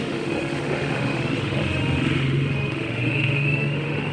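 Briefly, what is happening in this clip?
Busy street noise: traffic running past, with car horns tooting a few times.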